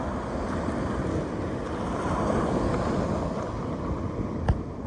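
Wind buffeting the microphone, a steady low rumbling rush, with one sharp click near the end.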